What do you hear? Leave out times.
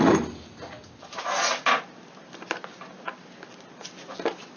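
Handling noise on a workbench: a few separate knocks and taps.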